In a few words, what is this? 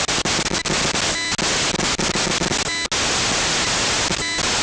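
static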